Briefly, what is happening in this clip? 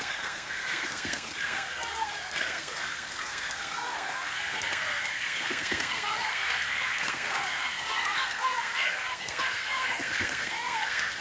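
A large flock of birds calling all at once, many short arching calls overlapping in a dense, unbroken chorus.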